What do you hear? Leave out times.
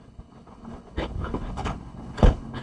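Irregular footsteps and knocks on a tiled floor, with rustling.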